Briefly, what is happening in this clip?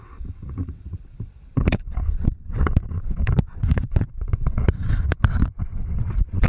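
Low rumbling handling noise with many sharp knocks and scrapes on a small camera's body as an animal mouths and tumbles the camera.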